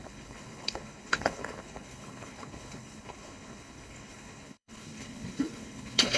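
A pot of peanuts simmering over a wood fire: faint bubbling with a few light clicks and knocks, the loudest about one and a half seconds in. After a cut near five seconds, rain falling.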